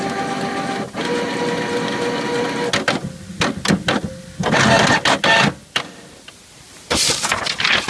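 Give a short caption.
Canon PIXMA MX340 inkjet printer printing a page.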